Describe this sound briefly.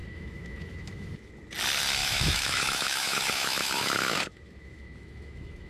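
Metal parts of a trailer jack clink and a plastic hardware bag crinkles as the jack is put together by hand, in scattered clicks.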